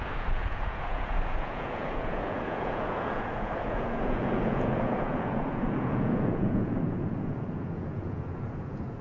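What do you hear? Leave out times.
Jet airliner passing low overhead.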